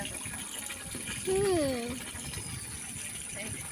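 Water running from an outside tap and splashing onto a concrete floor as fish pieces are rinsed by hand. A short, falling vocal sound comes about one and a half seconds in.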